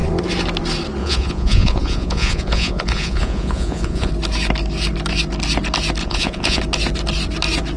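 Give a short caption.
A Penn Fierce III spinning reel being handled and fitted to a rod: rapid plastic-and-metal clicking and scraping, over a steady low rumble.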